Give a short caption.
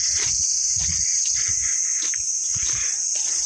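A steady, high-pitched insect chorus that swells and fades a little, with low irregular thuds and rustles underneath.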